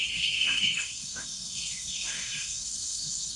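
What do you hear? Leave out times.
Backyard wildlife.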